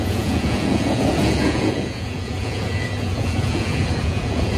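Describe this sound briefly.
Loaded CSX coal hopper cars rolling past.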